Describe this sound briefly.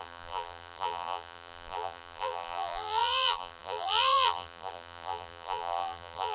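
Young infant crying.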